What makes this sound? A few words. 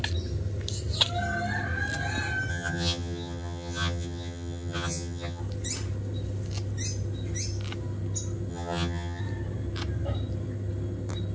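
rooster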